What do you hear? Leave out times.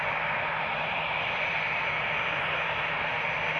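Jet airliner engines.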